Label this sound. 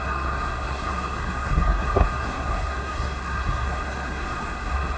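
ambient noise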